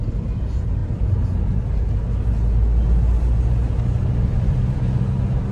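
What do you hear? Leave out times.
A car driving along a road, heard from inside the cabin: a steady low rumble of engine and tyres.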